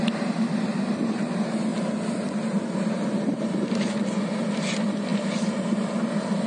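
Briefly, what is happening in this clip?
JCB 3DX backhoe loader's diesel engine running steadily while the backhoe arm digs and dumps soil, with a few short knocks now and then.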